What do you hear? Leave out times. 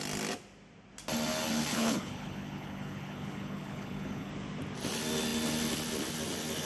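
Cordless ratchet running in short runs as it drives plastic fender-liner screws home.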